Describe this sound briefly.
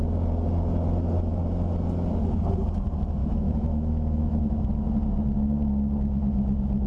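Triumph Dolomite Sprint race car's slant-four engine running hard under load, heard from inside the cabin.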